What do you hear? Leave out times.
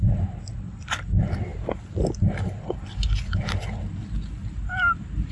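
Macaques handling and biting into a ripe mango among dry leaves: scattered soft clicks, crackles and wet bites.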